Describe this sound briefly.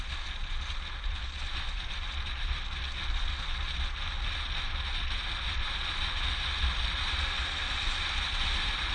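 Steady rush of wind over an action camera's microphone, with tyre noise, as a mountain bike descends a paved road at speed. The rush grows gradually louder as the speed builds.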